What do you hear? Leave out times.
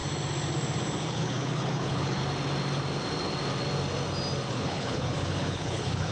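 Three KiwiRail DC-class diesel-electric locomotives working hard as they haul a container freight up the bank.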